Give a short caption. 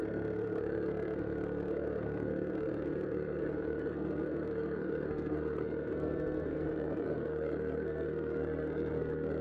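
Motorcycle engine running steadily under way.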